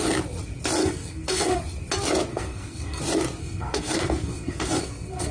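Wooden spoon stirring and scraping dry-roasting rice grains in a black pan, in repeated short strokes, the grains rustling as they are turned over while being roasted dark for rice coffee.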